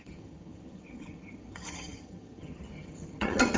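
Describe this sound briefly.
Small steel parts handled on a steel workbench: light metal clinks, knocks and scrapes.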